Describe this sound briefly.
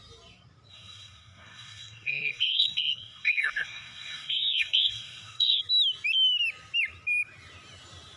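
Oriental magpie-robin singing.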